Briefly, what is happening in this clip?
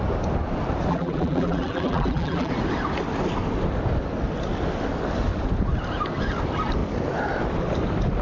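Strong wind buffeting the microphone over waves washing against jetty rocks, a steady noise throughout.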